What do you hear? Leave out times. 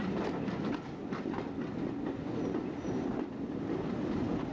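Steam-hauled heritage passenger train running, heard from an open carriage window: a steady rumble from the coaches with the wheels clicking irregularly over the rail joints.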